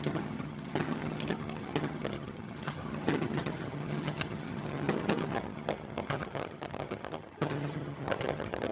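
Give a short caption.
Aerial fireworks shells bursting in a rapid, continuous barrage: many sharp bangs close together, overlapping with no real pause.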